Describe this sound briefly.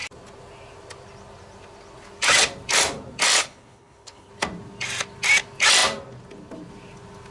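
Cordless impact wrench run in several short bursts, undoing bolts on a single-cylinder diesel engine.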